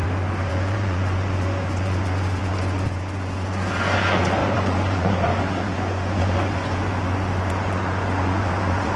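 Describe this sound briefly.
Demolition excavator's diesel engine running steadily with a low hum.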